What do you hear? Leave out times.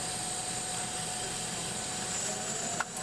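Douglas DC-3's Pratt & Whitney R-1830 radial piston engines running steadily on the ground, a loud, even drone heard inside the aircraft.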